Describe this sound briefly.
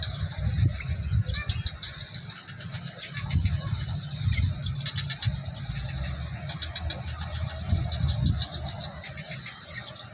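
Insects singing: a steady high-pitched drone with recurring bursts of rapid pulsing chirps, over an uneven low rumble.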